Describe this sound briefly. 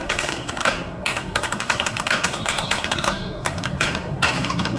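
Typing on a Leopold FC660M 66-key mechanical keyboard with Cherry MX Brown switches and PBT doubleshot keycaps: a fast, uneven stream of key clacks with a few brief pauses.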